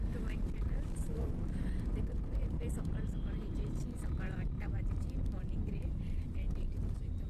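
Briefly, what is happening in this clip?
Steady low rumble of a moving car heard from inside the rear cabin, with faint voices over it.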